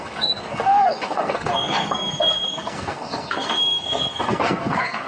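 Empty steel sugar-cane wagons rolling slowly over temporary 700 mm field track, rattling and clanking continuously, with two thin high squeals in the middle and a short call about half a second in. The sound cuts off suddenly near the end.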